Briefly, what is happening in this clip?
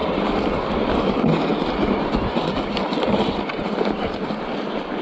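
Electric mountain bike rolling over a rough gravel and lichen-covered railway track bed: a steady crunch and rumble of the tyres, with frequent sharp knocks and rattles from the bike as it goes over bumps.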